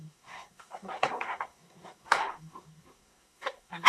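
Drafting tools and paper being handled: a pencil and plastic curved ruler tapping and scraping on kraft paper over a cutting mat, with the paper rustling, in a series of short irregular taps and scrapes, the loudest a little past halfway and near the end.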